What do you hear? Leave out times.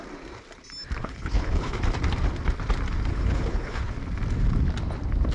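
Mountain bike riding down a leaf-covered dirt trail: tyres crackling over dry leaves and the bike rattling.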